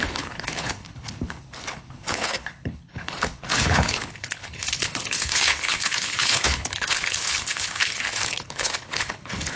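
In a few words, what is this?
plastic wrapper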